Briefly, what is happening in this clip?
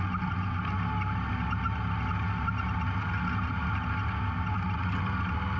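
Off-road vehicle engine running steadily, heard on board while riding a trail.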